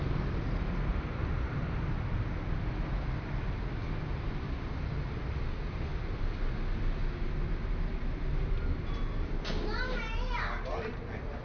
Wende Rd., Taipei City - Traffic Sound
Traffic Sound, Walking into the convenience store, Checkout